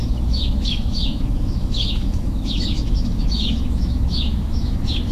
05:00 Berlin, Tempelhofer Feld
Deutschland, 2 June 2020, 05:00